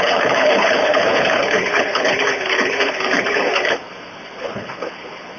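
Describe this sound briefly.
Home sewing machine stitching fast: a rapid run of needle strokes over a steady motor tone.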